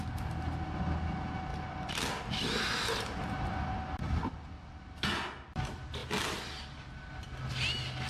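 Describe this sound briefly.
Cordless power driver running in several short bursts, spinning off the nut that holds a go-kart wheel on its axle so the wheel can be pulled off.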